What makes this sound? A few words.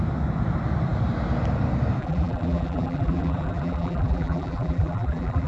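ambient noise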